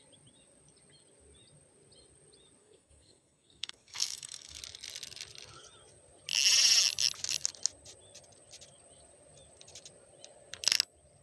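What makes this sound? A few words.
handling noise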